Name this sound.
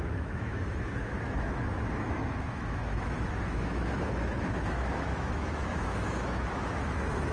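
traffic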